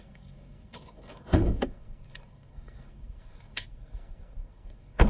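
Handling noise around a pickup truck's open cab door: two heavy thumps, one about one and a half seconds in and a louder one near the end, with light clicks and rustling between.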